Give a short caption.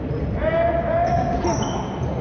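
Live basketball play in a gym: the ball bouncing on the court.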